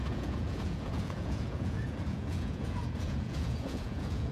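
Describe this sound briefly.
Freight train's tank cars and centerbeam flatcars rolling past.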